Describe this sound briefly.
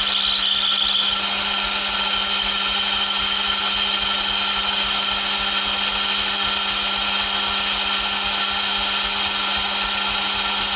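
Metal lathe running steadily while its tool turns an aluminium workpiece.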